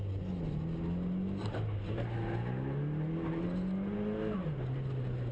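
Drift car's engine heard from inside the cabin under hard driving: the revs dip and pick up, then climb steadily for about two and a half seconds before dropping sharply about a second before the end.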